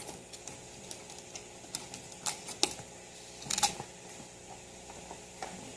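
A guinea pig moving about its cage, making scattered light clicks and rustles, with two louder knocks about two and a half and three and a half seconds in.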